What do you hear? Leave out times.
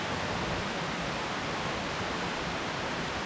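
Steady rain falling on dense leafy trees: an even, unbroken hiss of rain with no thunder.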